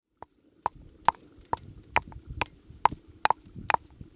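Stone pestle pounding in a carved stone mortar, crushing roasted coriander seeds, cashews, cloves and cinnamon for a masala. About ten sharp, evenly spaced knocks, roughly two a second, starting about half a second in.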